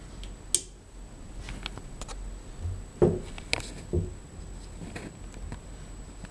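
Handling sounds from a wooden magnifier desk lamp. There is one sharp click about half a second in, then a few knocks and clicks around the middle as the jointed wooden arm and the magnifier head are moved.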